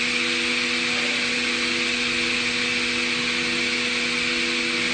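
Air compressor running steadily: an even hum with a constant hiss of air.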